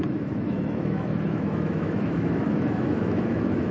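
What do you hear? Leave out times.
A fire engine's motor running at high revs to drive its water pump, a loud steady drone.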